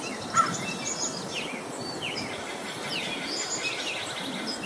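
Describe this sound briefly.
Crows cawing in four bouts of quick repeated caws, with fainter high-pitched bird chirps and a steady outdoor background hiss between the bouts.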